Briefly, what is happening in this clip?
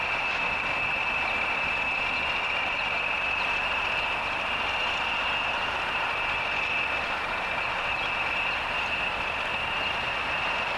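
Pair of Class 20 diesel-electric locomotives running slowly. Their English Electric eight-cylinder turbocharged engines give a steady drone with a steady high-pitched whistle over it.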